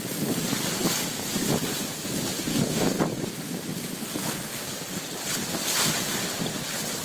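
Water rushing and churning past the main hull and float of a Cross 36 trimaran sailing fast, with gusty wind buffeting the microphone.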